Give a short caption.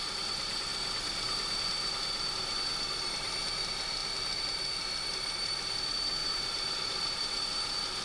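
Ford C-Max engine idling with a steady high-pitched whistle over it, the sign of the engine drawing in false air through a leak in the intake.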